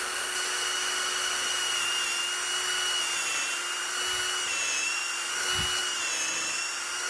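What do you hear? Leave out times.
Ryobi cordless drill boring through a wooden post with the bit guided by a drill guide.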